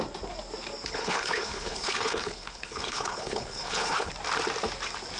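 Irregular rustling, clicks and knocks as hands rummage through a white plastic mesh shipping basket, unpacking its contents.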